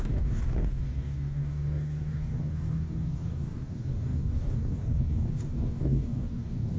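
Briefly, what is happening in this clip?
BMW M6's V10 engine pulling at moderate revs, with several short rises in pitch as it accelerates through the gears, over tyre and road noise.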